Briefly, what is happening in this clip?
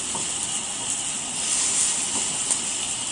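Onions and mushrooms sizzling in a frying pan on a propane camp stove.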